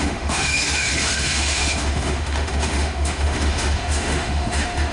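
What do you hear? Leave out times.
A train running with a steady low, pulsing rumble and a long, thin, steady whine.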